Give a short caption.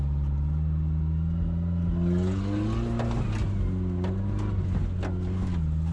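Suzuki Samurai's engine revving under load while driving off-road.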